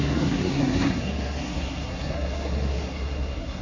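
A steady low mechanical drone, like an engine or motor running.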